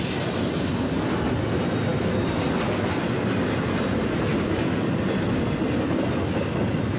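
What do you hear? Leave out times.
Double-stack container train rolling past on well cars: a steady rumble and clatter of wheels on the rails.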